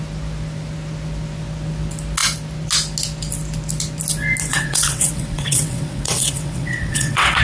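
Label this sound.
slime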